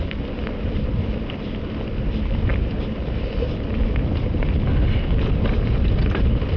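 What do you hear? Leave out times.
Mountain bike rolling along a dirt singletrack: steady low wind noise on the microphone, with scattered clicks and rattles from the bike over the bumps.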